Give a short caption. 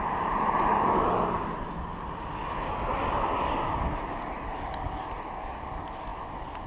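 Steady wind rush on a bicycle-mounted action-camera microphone, with rolling road rumble as the bike rides along a paved street.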